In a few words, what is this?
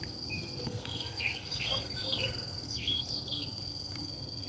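insect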